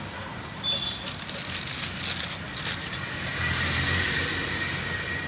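Road traffic: a vehicle engine runs close by, its low drone getting louder a little past halfway, with a few light clicks mixed in.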